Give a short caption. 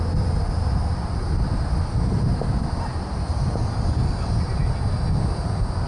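Outdoor cricket-field ambience: a steady low rumble of wind on the microphone.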